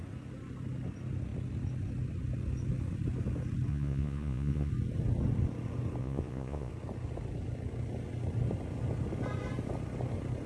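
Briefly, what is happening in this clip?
Motorcycle engine running steadily under way, with a constant rush of wind and road noise.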